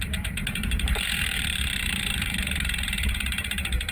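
BMX bike rolling on asphalt: fast, even clicking from the rear hub's freewheel as the rider coasts, with tyre and wind noise swelling about a second in and staying loud.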